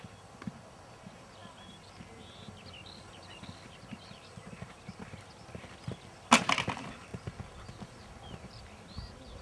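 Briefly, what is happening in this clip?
Horse's hooves thudding softly on a sand arena at a canter.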